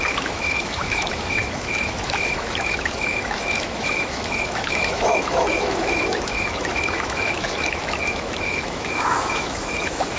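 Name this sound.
water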